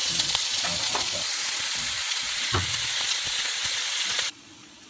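Chunks of pork belly sizzling as they are laid by hand into a hot, dry pan with no oil added, frying in the fat that renders out of them. The sizzle cuts off suddenly near the end.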